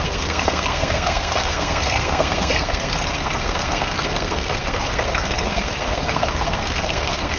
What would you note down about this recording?
A small river is flowing from the pastures and to the Seine river.